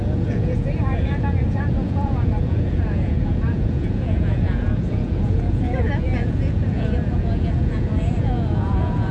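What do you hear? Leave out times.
Airliner cabin noise while descending: a loud, steady low rumble of jet engines and airflow with a faint steady hum running through it. People talk in the background.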